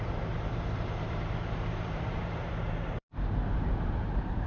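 Steady road and engine noise of a car being driven, with a low steady hum; it cuts out for a moment a little after three seconds in and then carries on the same.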